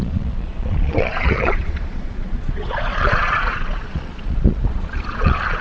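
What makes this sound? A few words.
water lapping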